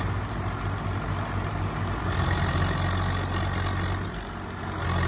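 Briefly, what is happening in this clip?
Swaraj 744 FE tractor diesel engines running under heavy load, the engine note rising and falling several times as the revs change while the tractors strain to pull a loaded trolley out of mud.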